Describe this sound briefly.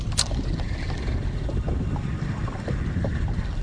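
Wind buffeting the microphone in a steady low rumble on an open boat.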